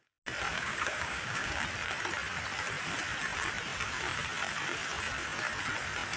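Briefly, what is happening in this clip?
Heavy rain falling onto a muddy puddle of standing water: a dense, steady hiss made of many small drop clicks.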